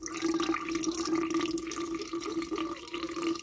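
A thin stream of water trickling from a plastic bottle into a glass jar of flour, a slow, steady pour as water is weighed out for a sourdough starter.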